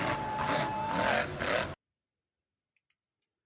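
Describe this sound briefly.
Monster truck engine revving hard in a stadium arena, its pitch rising and falling as the truck stands up on its rear wheels and drives off, over crowd noise.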